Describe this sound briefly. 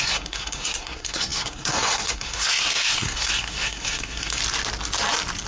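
Trading-card pack wrapper being crinkled and torn open by hand.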